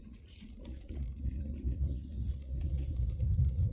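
Low rumble of a car driving, heard from inside the cabin, growing louder after about a second.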